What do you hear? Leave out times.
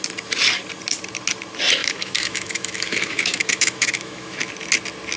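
Irregular clicks, taps and light scraping of 3D-printed plastic parts being handled and snapped together: the ribbed sliding load-bed cover being fitted onto a printed Cybertruck model.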